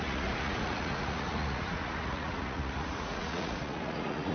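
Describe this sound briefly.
Busy city road traffic: a steady roar of passing vehicles.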